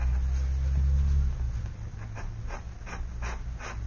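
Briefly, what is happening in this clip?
Pastel pencil scratching across textured pastel paper in many quick back-and-forth shading strokes, with a low hum underneath.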